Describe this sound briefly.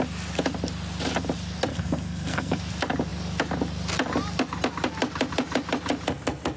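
Cleaver chopping roasted peppers and eggplant on a wooden cutting board, the blade knocking on the board.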